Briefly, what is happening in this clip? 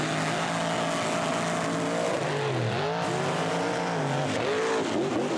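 Mega truck engine running wide open, its pitch swinging up and down again and again as the throttle is worked.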